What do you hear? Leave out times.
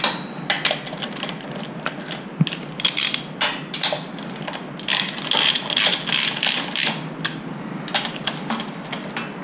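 Socket ratchet clicking in irregular runs, with metal clinks of the socket, as the nuts holding a Porsche 911 camshaft tower to the cylinder head are spun down by hand to take up the slack.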